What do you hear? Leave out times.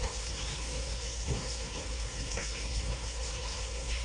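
Kitchen faucet running water into a metal sink while tomatoes are washed, a steady soft hiss with a few light knocks.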